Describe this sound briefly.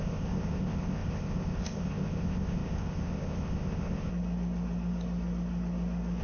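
Steady low hum of a room air conditioner, with a few faint clicks of a plastic spoon against a plastic sundae cup.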